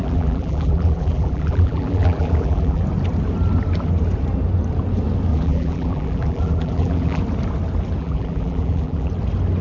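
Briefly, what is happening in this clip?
Outdoor waterfront city ambience: a steady low rumble under a soft wash of noise.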